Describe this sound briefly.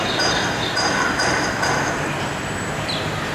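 Small birds calling.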